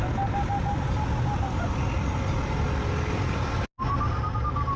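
Glider variometer beeping in quick pulses, its pitch sliding down and then up as the rate of climb changes, over a steady rush of airflow noise in the cockpit. The pulsed tone signals that the glider is climbing in lift. The sound cuts out for an instant about four seconds in.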